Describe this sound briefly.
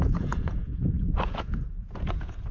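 Hiking boots crunching on loose rock as a hiker walks a stony mountain ridge, in irregular uneven steps. A low rumble of wind on the microphone runs underneath.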